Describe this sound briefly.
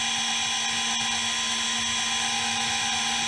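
Bench-top band saw running with a steady whine while cutting a small block of wood.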